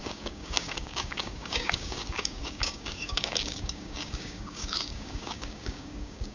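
Close-miked chewing and biting of food, with many small wet clicks and crunches.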